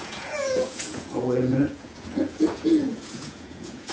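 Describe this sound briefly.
A few brief, indistinct vocal sounds from people in a small room.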